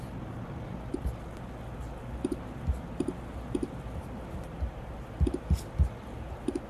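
Irregular clicks of a computer mouse, several coming in quick pairs, over faint steady background noise.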